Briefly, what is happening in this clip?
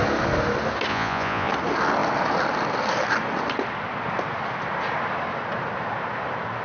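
Skateboard rolling on pavement with hard clacks of the board.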